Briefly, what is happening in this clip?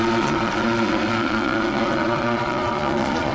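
MotoGP racing motorcycles running past at speed, several engines at once, their notes rising and falling over one another.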